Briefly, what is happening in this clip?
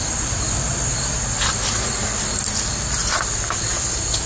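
Carbureted engine of a Toyota 4Runner idling steadily, a low even hum. A steady high chirring of insects sits over it, with a few short knocks and clicks from handling.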